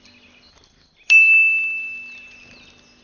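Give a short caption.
Small birds chirping in short repeated calls over a low steady hum.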